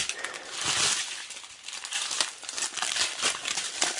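Clear plastic bags of diamond painting resin drills being handled, crinkling and crackling irregularly, with the small drills rattling inside.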